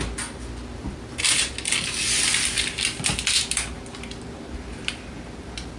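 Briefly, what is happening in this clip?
A metal baking sheet lined with parchment paper being lifted off the stovetop and slid onto an oven rack.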